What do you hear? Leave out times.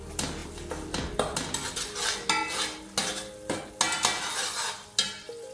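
A long metal spatula stirring and scraping around a large aluminium pot of spiced masala frying in oil, with repeated clinks and scrapes against the pot's sides and base.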